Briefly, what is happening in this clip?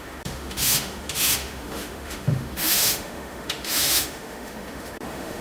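A raw carrot being julienned into thin strips with a shredding blade, over a wooden cutting board.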